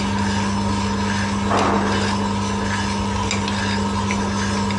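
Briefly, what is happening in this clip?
Small electric drum coffee sample roaster running with a steady hum while the beans tumble in the drum. A metal sampling trier scrapes in and out, with scattered sharp clicks throughout. The roast is close to first crack.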